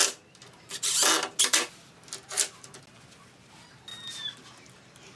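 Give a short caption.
Makita cordless impact driver driving screws into the wooden edge of a door in several short bursts.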